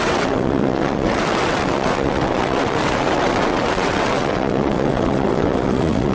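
Wind buffeting the onboard microphone of a gliding FPV model plane, a steady rushing noise with no motor sound, as the motor draws almost no current.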